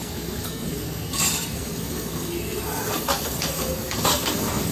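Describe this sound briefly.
Chopped onion, capsicum and tomato sizzling in a steel kadai while a steel spoon stirs them, scraping and clinking against the pan now and then.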